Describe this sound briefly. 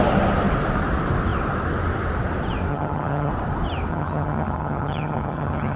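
City street traffic.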